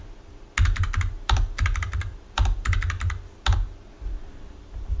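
Typing on a computer keyboard: four quick runs of keystrokes over about three seconds, then the typing stops.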